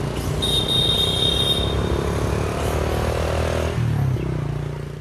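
A motor vehicle engine running steadily, its low drone shifting pitch about three and a half seconds in, with a brief high steady tone about half a second in; the sound fades out near the end.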